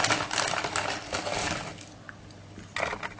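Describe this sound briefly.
Frozen chicken nuggets being handled and set down on a pressure cooker's steamer trivet.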